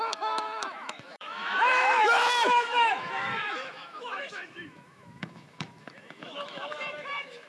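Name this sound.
shouting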